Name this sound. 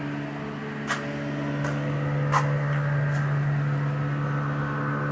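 machine hum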